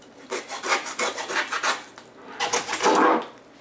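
Hand bone saw (a red-handled hacksaw-style saw) cutting through pork spare-rib bones in back-and-forth strokes, a quick run of light strokes followed by a few heavier ones. A sharp knock comes just before the end.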